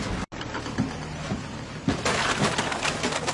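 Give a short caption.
Wooden planks and scaffold poles clattering and cracking.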